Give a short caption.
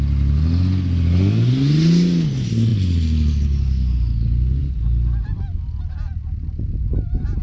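Dodge Ram pickup's Cummins turbo-diesel revving as the truck ploughs through deep snow, the engine note rising and falling several times.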